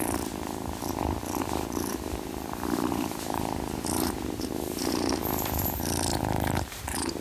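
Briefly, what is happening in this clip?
A kitten purring close up.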